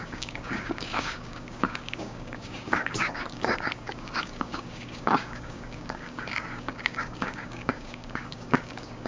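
A Chihuahua gnawing a dried, crispy duck knee treat, its teeth crunching and cracking the bone and cartilage in irregular bites several times a second, with the sharpest crack about five seconds in.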